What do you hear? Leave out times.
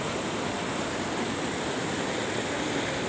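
Fast, muddy river water rushing and churning along a concrete wall, a steady, even rushing.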